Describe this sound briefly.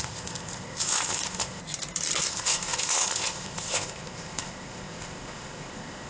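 A trading-card pack wrapper torn open and crumpled by hand.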